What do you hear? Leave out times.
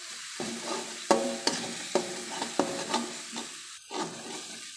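Metal spatula scraping and clacking against a metal wok while chilli spice paste sizzles in oil, being sautéed until fragrant.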